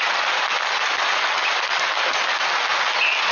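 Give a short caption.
Steady, even hiss of fine crackling noise, rain-like.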